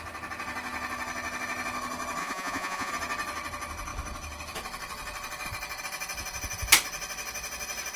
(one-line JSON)
{"title": "Poznan, downtow, 23rd May street, shop - duplicating a key at a locksmith's", "date": "2012-07-18 11:30:00", "description": "sounds of bench grinders and duplicators", "latitude": "52.41", "longitude": "16.93", "altitude": "72", "timezone": "Europe/Warsaw"}